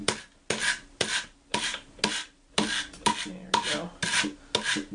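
Hand-cranked drum carder working buffalo fiber: its wire-toothed carding cloth rasps through the fiber in a string of short scrapes, about two a second.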